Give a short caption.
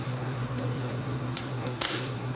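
Steady low hum of running projection-booth equipment.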